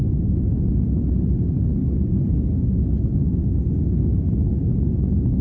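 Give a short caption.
Jet airliner cabin noise during takeoff: the engines at takeoff power and the runway roll make a loud, steady deep rumble that carries on unchanged through liftoff and the climb.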